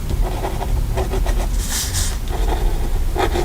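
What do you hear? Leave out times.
Fineliner pen nib scratching on sketchbook paper in a series of short, faint strokes, drawing small flies.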